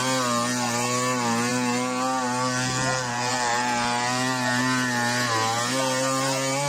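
Small engine of a model fishing boat running, its pitch wavering slightly up and down, with a steady hiss.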